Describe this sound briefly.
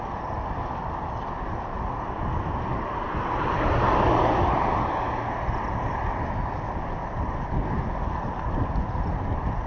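Road noise of bicycle riding filmed on a GoPro Hero 3: a steady rumble of wind on the microphone and tyres on asphalt.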